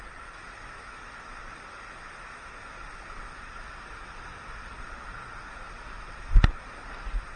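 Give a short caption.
Small rocky mountain creek running and gurgling steadily, with wind rumbling on the microphone.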